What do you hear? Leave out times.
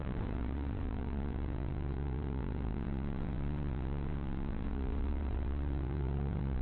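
Racing quadcopter's brushless motors and propellers buzzing steadily, the pitch shifting a little with throttle changes.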